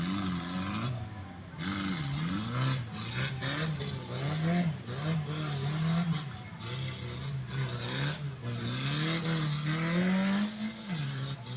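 Off-road 4x4's engine revving up and down over and over, its pitch rising and falling every second or so under bursts of throttle.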